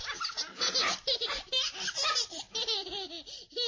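A baby laughing in repeated bursts of giggles, which cut off suddenly at the end.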